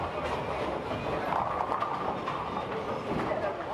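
Bowling-alley din: a steady rumble of bowling balls rolling down the lanes, with scattered sharp clatters of pins being struck, over background chatter.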